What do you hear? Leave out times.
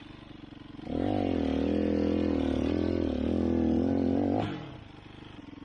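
Sherco 3.0i F 300 cc four-stroke single-cylinder enduro motorcycle engine revved in repeated short bursts, its pitch rising and falling within each burst, dropping back to a low idle in between while the bike is ridden slowly over steep, rocky ground.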